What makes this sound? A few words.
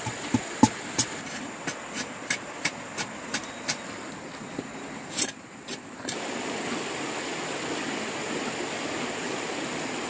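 stream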